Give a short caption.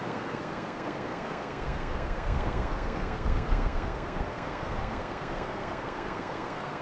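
River rapids rushing over rocks: a steady wash of white water.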